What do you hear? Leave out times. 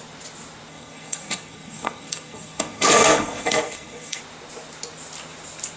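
A cat jumps out of an open dishwasher.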